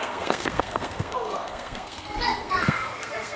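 People's voices talking in a pedestrian street, mixed with several sharp knocks in the first half, the kind of sound that footsteps or small impacts on hard pavement make.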